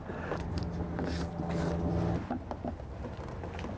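Scattered small clicks and scrapes of a 2018 Ford Raptor's plastic fender-flare trim panel being worked loose from its snap clips by hand and with a small tool, over a steady low hum.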